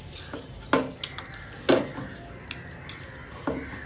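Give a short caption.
A person eating with their hands: wet mouth smacks and fingers being licked. There are about six separate short smacks.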